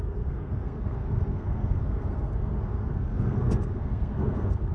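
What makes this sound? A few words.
car road noise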